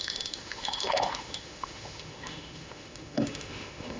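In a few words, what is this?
fishing reel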